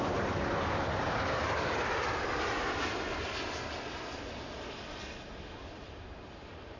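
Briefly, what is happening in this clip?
Airbus A330-900neo's Rolls-Royce Trent 7000 turbofans on landing approach, passing close.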